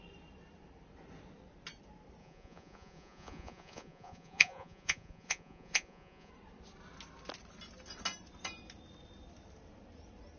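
Sharp metallic clinks and rattles from a wire-mesh chicken cage: an isolated clink, then a quick run of four about halfway through, then a rattling cluster near the end.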